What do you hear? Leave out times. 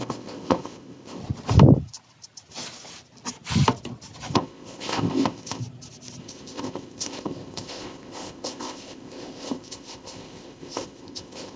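Fine-tip drawing pen scratching on paper in many quick, short hatching strokes.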